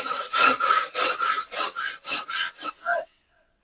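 A woman panting rapidly in short, breathy puffs, about four a second, acting out the breathing of labour. The panting stops near the end.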